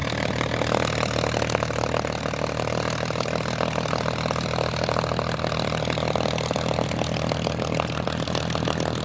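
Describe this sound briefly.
Rolls-Royce Griffon 37-litre V12 of a Supermarine Spitfire Mk.XVIIIe running at low power as the fighter taxis, a deep, steady engine rumble with its propeller.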